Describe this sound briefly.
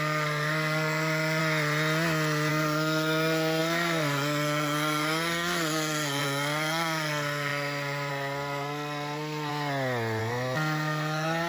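Stihl MS 881 chainsaw's 121 cc two-stroke engine at full throttle, cutting through a maple log.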